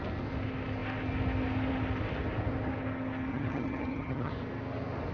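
A steady, engine-like rumbling drone with a few held tones that step down in pitch about half a second in.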